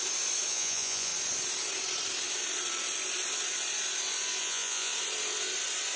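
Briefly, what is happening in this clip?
iBell electric chop saw's abrasive cut-off wheel grinding through a metal piece, a loud, steady, harsh grinding with a faint whine.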